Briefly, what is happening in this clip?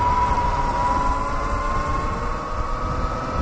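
Electric motorbike's drive motor whining over wind and road rumble.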